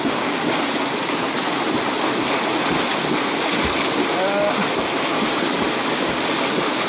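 Steady rushing of a fast, swollen river, with splashing from a swimmer in the water.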